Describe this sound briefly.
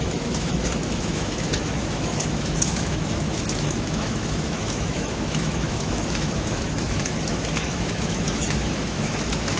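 Steady rain at night: an even hiss with scattered drop ticks.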